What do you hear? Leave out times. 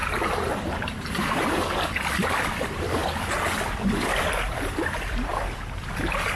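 Small waves lapping and splashing irregularly against the lake shore, with wind rumbling on the microphone.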